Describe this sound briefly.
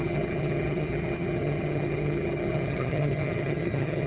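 Suzuki M800 V-twin engine running at road speed with wind rush over the microphone, its pitch climbing several times as the bike accelerates.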